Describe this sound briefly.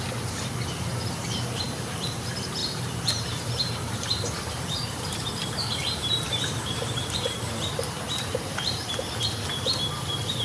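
Wild birds chirping: many short, scattered chirps.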